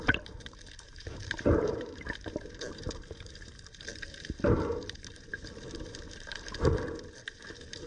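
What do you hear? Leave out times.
Muffled underwater water noise picked up by a camera in its waterproof housing.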